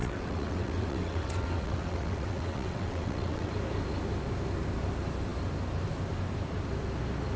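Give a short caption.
Steady harbour ambience: a constant low hum under an even rushing noise, with no single event standing out.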